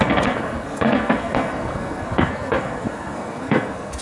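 Aerial fireworks shells bursting: a quick cluster of bangs at the start, then single and paired bangs every half second or so, about a dozen in all, each trailing off briefly.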